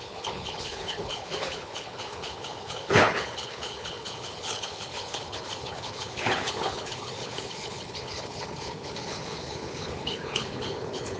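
A 16mm-scale Roundhouse Silver Lady live steam locomotive running past on garden-railway track, with rapid ticking and clicking from its running and wheels on the rails. A sharp knock comes about three seconds in and a weaker one about six and a half seconds in.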